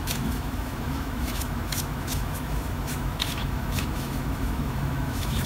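Small oracle card deck being shuffled hand over hand, giving faint, irregular soft clicks and snaps of cards sliding against each other.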